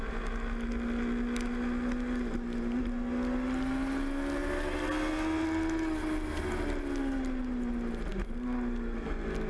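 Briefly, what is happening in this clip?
A 2006 Suzuki GSX-R600's inline-four engine heard from onboard. Its pitch rises and falls in three slow sweeps, over a steady rush of wind and wet-road spray.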